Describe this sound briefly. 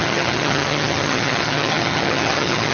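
Greenmatik car wash gantry running, its orange and black foam brushes spinning: a steady rushing swish with a low motor hum underneath.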